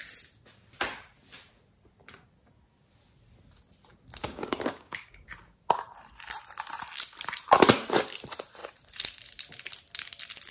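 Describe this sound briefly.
Small plastic toy containers handled and opened by hand: scattered plastic clicks, taps and rustles.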